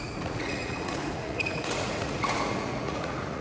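Badminton rally: several sharp hits of racket strings on a shuttlecock, spaced about a second apart, with short squeaks of court shoes on the floor.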